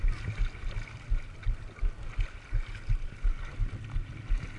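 Ocean water slapping and sloshing against a boogie board and the board-mounted camera, an irregular run of low thuds.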